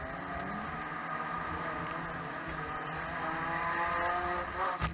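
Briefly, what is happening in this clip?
Banger racing car's engine heard from inside its stripped cabin, running loud and revving up.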